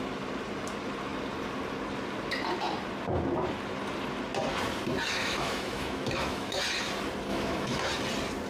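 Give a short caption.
Chicken and vegetables sizzling steadily in a stainless steel pot.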